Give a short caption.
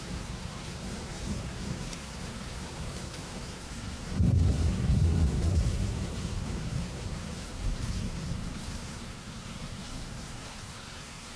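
Steady rain falling, with two rolls of thunder.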